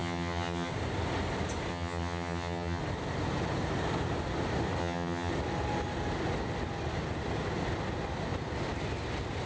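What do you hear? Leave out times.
Alco diesel locomotives rolling past close by, their engines rumbling steadily, with faint high wheel squeal now and then.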